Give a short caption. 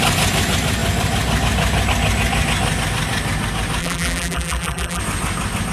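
Three WDG3A diesel locomotives, each with a 16-cylinder ALCO 251 engine, working hard as bankers pushing a train from the rear, throwing black smoke under heavy throttle.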